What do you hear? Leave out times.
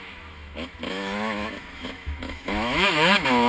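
A 2012 Husqvarna CR125 two-stroke motocross engine revs hard while being ridden, its pitch swinging rapidly up and down.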